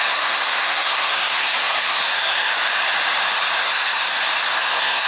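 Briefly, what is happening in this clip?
Steam locomotive 60103 Flying Scotsman, an LNER A3 Pacific, blowing off steam through its safety valves while standing.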